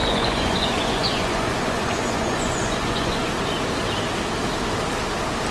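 Outdoor woodland ambience: a steady rushing noise that slowly fades, with a few short bird chirps over it in the first half.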